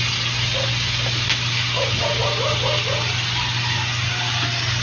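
Diced chicken, onion and garlic frying in a wok with a low, steady sizzle over a constant hum. A metal spatula clicks once against the wok about one and a half seconds in.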